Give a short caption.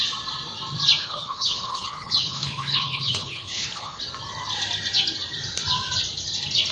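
Birds chirping faintly, many short calls one after another.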